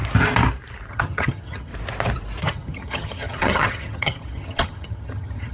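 A ring-bound planner being handled as a freshly punched paper page is fitted onto its metal rings: paper rustling and a series of sharp clicks and taps, the loudest about half a second in.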